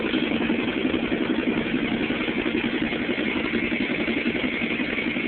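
An engine idling steadily, with an even, rapid pulsing.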